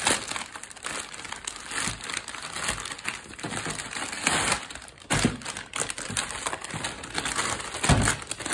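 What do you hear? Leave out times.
Plastic courier mailer and clear plastic wrapping crinkling and rustling as they are handled and pulled open, an irregular crackle with frequent louder crunches.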